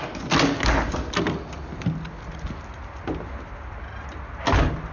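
A handful of sharp knocks and thumps at uneven intervals, the loudest at the very start, about half a second in, and near the end, over a low background.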